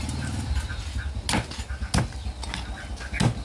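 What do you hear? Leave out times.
Meat cleaver chopping through a whole cooked duck on a wooden chopping board.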